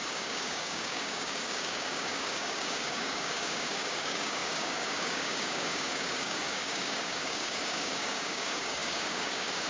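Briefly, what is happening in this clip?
Heavy rain pouring down steadily on muddy ground, puddles and roofs, a dense, even hiss.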